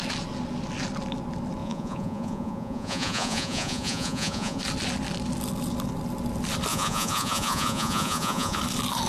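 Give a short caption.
Manual toothbrush scrubbing teeth, a scratchy brushing sound that comes in several bouts with short pauses between them, over a faint steady hum.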